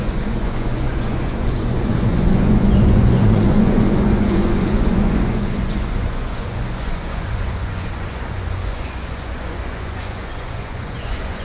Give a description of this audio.
Under the bridge, The sound of water, Traffic Sound, Birdsong, Very hot weather